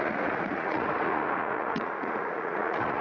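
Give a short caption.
Several sharp cracks of hockey pucks and sticks striking in an ice rink, scattered over a steady rink din.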